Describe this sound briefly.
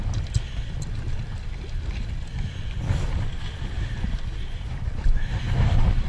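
Steady low rumble of a small outboard-powered boat on the water.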